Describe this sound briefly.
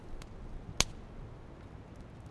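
Campfire crackling: sparse, irregular sharp pops and clicks over a low background.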